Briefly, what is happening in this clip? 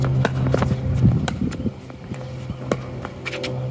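Pickleball rally.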